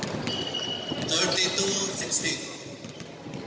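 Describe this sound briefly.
Indoor basketball game in a large echoing gym: the ball bouncing, sneakers squeaking and players and spectators shouting.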